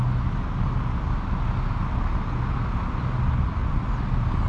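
Steady low engine drone over outdoor background noise.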